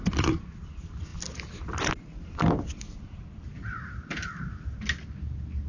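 Two sharp knocks about half a second apart, then a bird calling twice.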